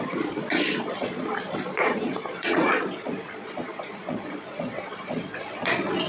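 Goat liver gravy boiling in a pan: faint bubbling with a few sharp pops.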